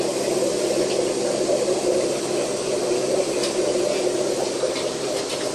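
Steady sound of water running through a guppy tank's circulation pipes.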